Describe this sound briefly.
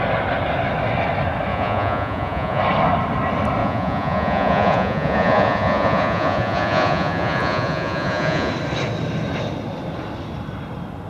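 An Airbus A319-131 on final approach, its two IAE V2500 turbofan engines running.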